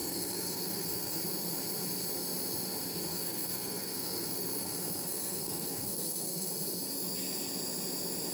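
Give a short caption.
Handheld butane torch burning with a steady hiss, its blue flame melting solder in a spoon.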